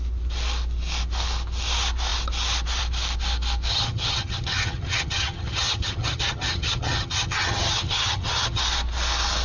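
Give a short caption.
Microfiber cloth rubbed in quick back-and-forth strokes over the wrinkle-finish powder-coated coolant reservoir, working in ceramic coating.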